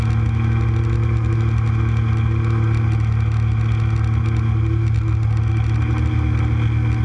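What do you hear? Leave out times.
Speedboat engine running steadily at cruising speed with an unchanging pitch, with water rushing along the hull as the boat runs under way.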